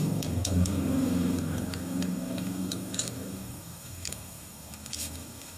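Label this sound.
screwdriver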